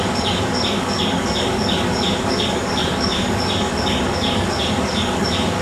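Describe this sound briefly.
Common tailorbird singing.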